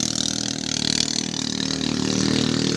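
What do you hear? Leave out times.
A Honda GX420 single-cylinder four-stroke boat engine, enlarged to 460 cc with a 3 mm longer stroke, running at full throttle on a small racing boat with a steady drone.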